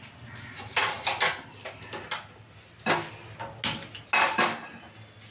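Kitchen clatter: a run of sharp knocks and clicks as a frying pan and a two-burner gas stove are handled and the burner is lit, the loudest about four seconds in, over a steady low hum.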